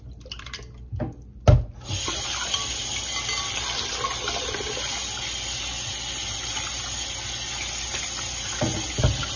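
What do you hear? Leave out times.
Kitchen tap running steadily into a bowl of water in a stainless steel sink while raw steak is rinsed and swished by hand.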